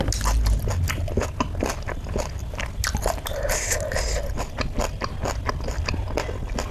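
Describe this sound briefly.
A person chewing and crunching hand-fed mouthfuls of rice and fried vegetables, with many small wet mouth clicks.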